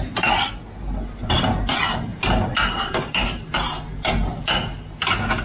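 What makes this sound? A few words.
spatula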